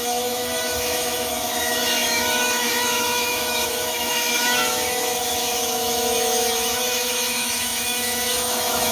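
JJRC M02 RC plane's electric motors and propellers whining steadily as it hovers nose-up, the pitch shifting slightly up and down with throttle corrections.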